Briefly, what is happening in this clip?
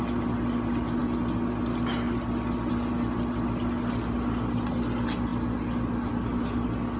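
A steady low hum with even background noise, unchanging throughout, and a few faint scattered clicks.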